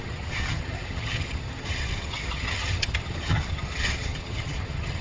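Footsteps crunching through dry fallen leaves, in short rustles roughly every two-thirds of a second, with one dull thump about three and a half seconds in.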